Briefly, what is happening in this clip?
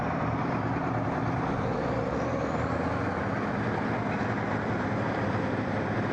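Diesel engine of a crawler track loader running steadily as it works.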